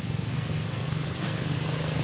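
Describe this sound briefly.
A small engine running with a steady low note and a rapid firing pulse.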